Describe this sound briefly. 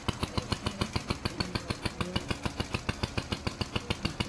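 Vintage Briggs & Stratton Model Y air-cooled single-cylinder engine running steadily on its own, its firing heard as a rapid, even string of sharp pops.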